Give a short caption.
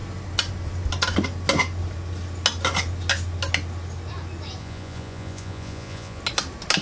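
A metal spoon clinking and scraping against a plastic food processor bowl as steamed cauliflower is spooned in: about a dozen sharp knocks in uneven clusters.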